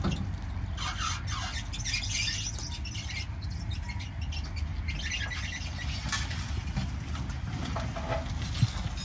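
Vehicle moving with a steady low rumble, under irregular high squealing and scraping that comes and goes.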